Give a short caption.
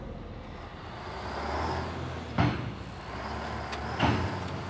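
A truck driving past with its engine running.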